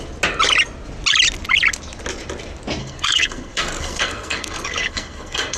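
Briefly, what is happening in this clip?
Budgerigars chirping.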